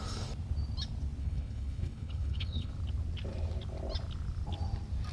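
A steady low rumble with a few faint, short bird chirps and scattered small clicks.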